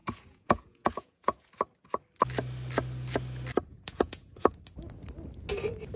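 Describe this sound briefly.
A knife chopping potatoes on a wooden cutting board.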